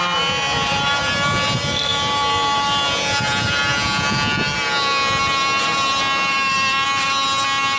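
Handheld electric pet nail grinder switched on, its small motor running with a steady whine. Some low rubbing and knocking noises come in around the middle.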